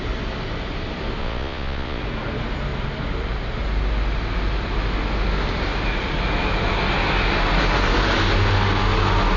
Night outside the convenience store, Late night street, Traffic sound, Seafood Restaurant Vendor, Truck unloading
Binaural recordings, Sony PCM D100+ Soundman OKM II
Donggang Township, Pingtung County, Taiwan